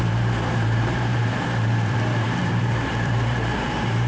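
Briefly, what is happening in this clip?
CrossCountry diesel multiple unit moving slowly along the platform, its underfloor diesel engines giving a steady low hum with rumble and hiss above it.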